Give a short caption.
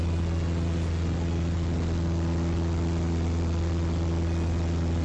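Cessna 152's four-cylinder Lycoming engine and propeller running steadily in level flight: an even, low drone with a few overtones that does not change, heard inside the cockpit.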